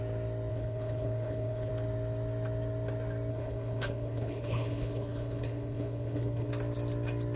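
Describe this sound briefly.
Panasonic WC09H3E3 heat pump outdoor unit running its de-icing (defrost) cycle.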